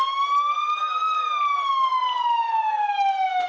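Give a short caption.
Emergency-vehicle siren in a slow wail.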